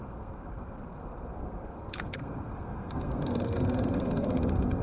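Baitcasting fishing reel: two sharp clicks a little past two seconds in, then a rapid run of ticks with a low whir for about a second and a half as the spool turns. A steady low rumble runs underneath.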